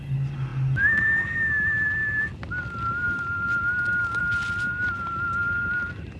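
Someone whistling two long held notes: a higher one for about a second and a half, then a lower one held for about three and a half seconds.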